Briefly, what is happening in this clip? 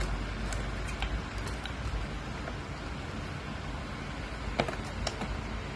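Light, scattered scratches and taps of a cat's claws and paws on a corrugated cardboard scratcher, over a steady background hiss and hum.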